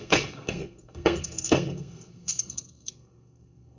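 Stainless steel wax carving tools clinking against one another and tapping on the table as they are picked up and gathered into a hand: a run of about seven light metallic clinks over the first three seconds.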